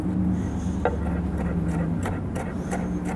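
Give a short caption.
Chef's knife chopping crisp, charred grilled beef short ribs on a wooden cutting board: a run of crunchy knife strikes.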